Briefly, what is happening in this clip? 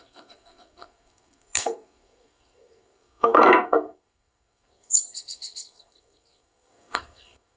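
Sharp knocks and short scrapes of a peeled wooden branch and a sawn-off wooden block being handled on a wooden tabletop.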